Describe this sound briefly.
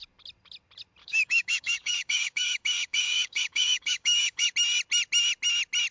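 Osprey calling close to the microphone.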